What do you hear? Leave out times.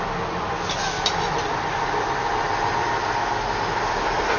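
Steady background noise with a few light clicks.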